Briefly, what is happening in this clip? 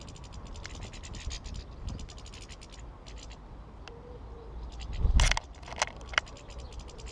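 European goldfinches twittering in rapid, buzzy trills at a seed feeder. A few sharp knocks stand out, the loudest sounds, as the birds land on and peck at the feeder.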